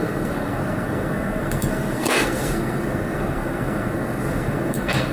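Steady room hiss with one short sharp knock about one and a half seconds in and a fainter click near the end.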